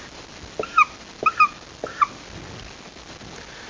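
Dry-erase marker squeaking on a whiteboard as short dashes and a parenthesis are drawn: four short, high squeaks between about one and two and a half seconds in, with light taps of the tip.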